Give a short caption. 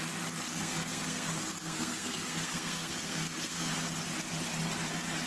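Beef pieces frying in hot sunflower oil and butter in a frying pan: a loud, steady sizzle as the raw pieces are laid in.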